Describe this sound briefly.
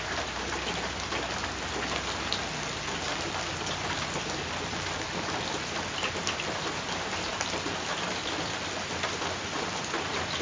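Steady rain falling on palm fronds and foliage, a continuous hiss with many close drops ticking sharply through it.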